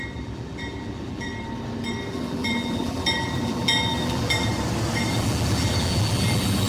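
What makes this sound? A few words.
freight train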